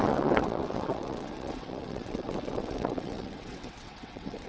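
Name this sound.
bicycle riding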